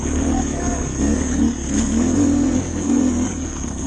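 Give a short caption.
Dirt bike engine running and revving under load on a rocky uphill climb, the pitch rising and falling with the throttle.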